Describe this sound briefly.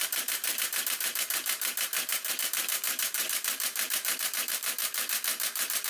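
Brother daisywheel printer printing text: its hammer strikes the spinning printwheel's spokes through the ribbon in a fast, even stream of clicks.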